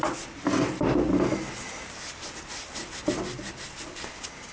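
A cloth shop rag rubbing and wiping over the oily differential housing in quick scrubbing strokes, loudest about a second in, with another short rub a little past three seconds.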